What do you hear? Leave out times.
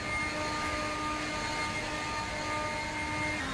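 DeWalt cordless leaf blower running steadily, blowing dust out of a room.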